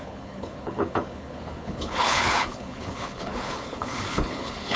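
Heavy cardboard boxes, each holding a car wheel, being handled and shifted: a few light knocks, a scrape of cardboard rubbing on cardboard about two seconds in, and a couple of dull knocks near the end as a box is moved.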